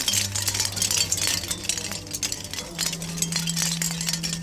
bonifazius, bürknerstr. - muschellampe
20.02.2009 17:00 muschellampe / shell lamp
Berlin, Deutschland